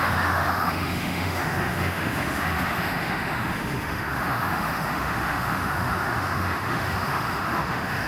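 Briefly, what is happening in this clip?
Handheld gas torch burning with a steady hiss as its flame is played over wet epoxy resin.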